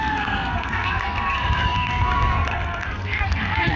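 Voices of players and onlookers calling and shouting across an open soccer field, overlapping and without clear words.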